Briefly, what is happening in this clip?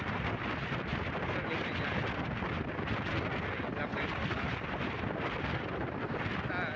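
Steady wind rushing over the microphone of a moving motorbike, an even roar with the bike's running and road noise blended into it.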